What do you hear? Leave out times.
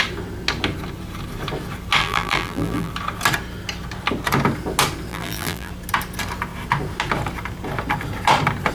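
Irregular small clicks and taps of a screwdriver working screws out of a projector's plastic housing, with plastic parts and wires being handled.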